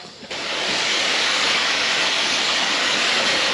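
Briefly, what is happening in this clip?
Fishing kayak's hull grinding up onto a sandy bank.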